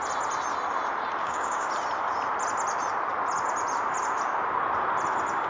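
High, thin chirps of small songbirds in short clusters, about five times, over a steady rushing background noise.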